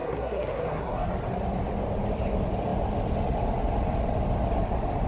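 Road noise inside a moving car: a steady rumble of tyres and engine that grows gradually louder.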